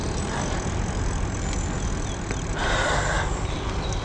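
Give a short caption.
Wind rushing over the microphone and tyre noise from a moving bicycle on smooth asphalt.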